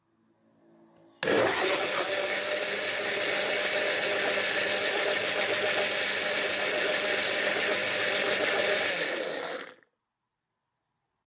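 Electric blender running at speed, whirling a liquid drink in its jar. It starts suddenly about one and a half seconds in, runs steadily, and cuts off abruptly near the end.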